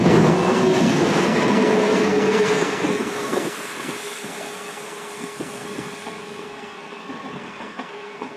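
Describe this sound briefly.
ÖBB Railjet passenger train passing close by, its coaches rumbling and clattering over the rail joints with a steady whine running through the noise.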